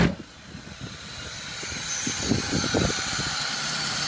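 Volkswagen T4 van's 2.5-litre five-cylinder engine idling just after a cold start, growing louder toward the end. A single sharp knock comes about a quarter second in, and a few dull thumps come around the middle.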